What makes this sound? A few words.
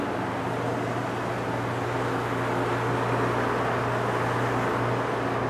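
mixing kettle agitator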